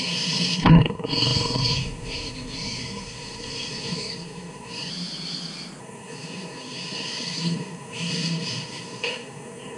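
Kyosho Mini-Z RC car's small electric motor whining in bursts that start and stop as the throttle is worked, with its tyres on the floor underneath. A single sharp knock about half a second in, the loudest sound, and a light click near the end.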